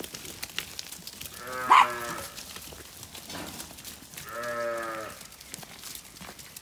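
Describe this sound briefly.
Zwartbles ewes bleating: two low, drawn-out baas.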